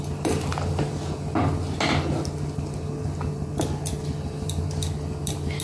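Wooden spatula stirring rice and broth in a metal pot, with scattered knocks and scrapes against the pot; the loudest knock comes right at the start. A steady low hum runs underneath.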